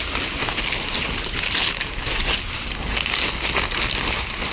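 Irregular crinkling and rustling as a bundle of freshly picked wild pak wan shoots and leaves is rolled up and stuffed into a bag, loudest about two seconds in and again past three seconds.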